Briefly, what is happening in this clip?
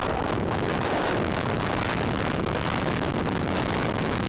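Loud, steady rush of wind buffeting the microphone of an onboard camera moving at speed, mixed with rolling and rattling noise from the course.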